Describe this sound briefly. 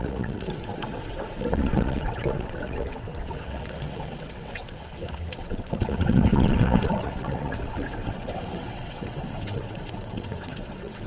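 Scuba diver breathing through a regulator underwater.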